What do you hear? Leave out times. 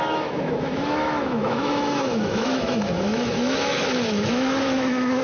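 Rally cars at speed on a gravel stage, engines revving hard and dropping back through gear shifts and into corners, in several successive passes with gravel and tyre noise over the engine.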